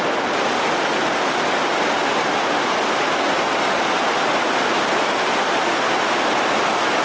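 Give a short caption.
River water pouring over a weir, a loud, steady rush of white water.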